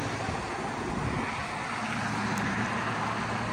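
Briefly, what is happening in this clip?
Road traffic.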